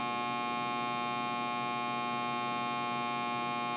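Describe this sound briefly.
Electric light buzzing: a steady electrical buzz on one unchanging low pitch with many bright overtones, holding level throughout.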